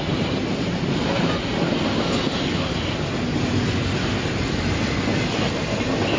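Double-stack container train's well cars rolling past, steel wheels running on the rails with a steady, continuous noise.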